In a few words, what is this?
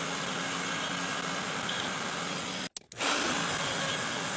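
router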